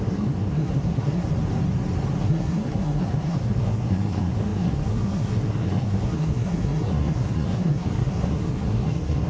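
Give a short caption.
Steady drone inside a glider cockpit on aerotow: air rushing over the canopy, mixed with the engine of the tow plane pulling it. The sound is even and unbroken, with most of its weight low down.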